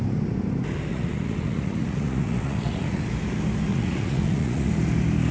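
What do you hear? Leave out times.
Steady engine drone and road noise from riding along in busy city traffic of motor scooters and cars.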